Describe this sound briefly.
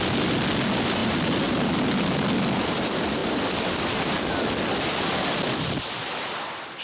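Wind and engine noise rushing in through the open door of a skydiving plane in flight, a steady rush that buffets the microphone.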